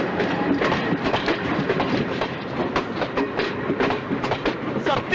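Passenger train carriages rolling along a station platform, steel wheels clattering in an uneven run of clicks over the rail joints.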